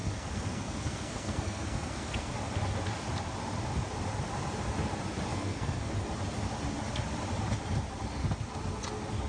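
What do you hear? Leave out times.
Steady rumble and rattle of an arcade ride-on go-kart rolling over the hard floor of an indoor track, heard from the driver's seat, with a few light knocks.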